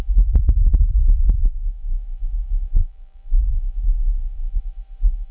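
Wind on Mars recorded by the Perseverance rover's microphone: a loud low rumble that surges and eases in gusts, with sharp pops, several about half a second in and a few single ones later. A faint steady tone runs underneath.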